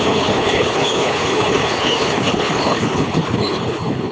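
Trains passing through at speed: steel wheels rumbling and clattering on the rails, with faint high squeals from the wheels. The noise slowly fades near the end.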